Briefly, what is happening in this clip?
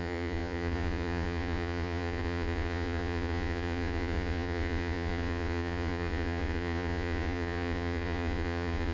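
Scania G490 truck's engine running with the Fassi F990 crane's hydraulics working: a steady drone with several fixed tones.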